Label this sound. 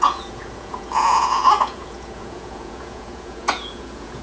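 baby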